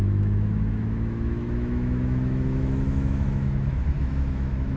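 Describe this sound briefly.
BMW Bavaria straight-six running under load, heard from inside the cabin while driving.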